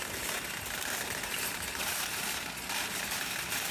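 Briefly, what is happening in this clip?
Wire supermarket shopping cart rolling over a tiled floor, its wheels and metal basket rattling steadily.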